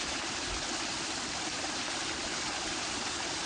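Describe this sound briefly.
Water pouring steadily from a metal flume onto a micro-hydro turbine box and spilling over its front edge into the creek below, an even rushing splash.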